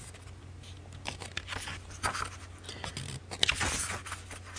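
Paper rustling and crinkling with a few light clicks, as book pages are handled, over a steady low electrical hum.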